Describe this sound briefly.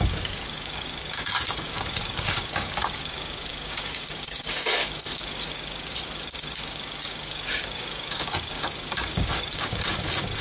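Small metal clicks and taps of bolts, washers and hand tools as the reed valve block and rubber intake manifold are fitted to a two-stroke engine's cylinder.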